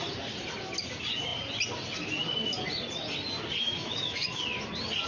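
Many caged songbirds chirping at once: short high chirps and quick rising and falling whistles that overlap throughout, over a steady background hiss.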